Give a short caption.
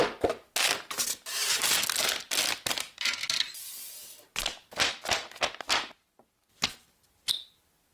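Unboxing a plastic model kit: packaging is torn and crinkled in two long noisy stretches.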